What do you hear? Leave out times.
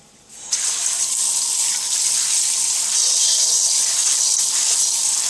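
Sliced mushrooms handled in a metal colander at the sink, with a few light knocks and clatters.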